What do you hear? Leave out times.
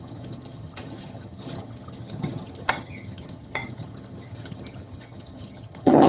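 Pork stew simmering in an aluminium wok with a faint steady sizzle.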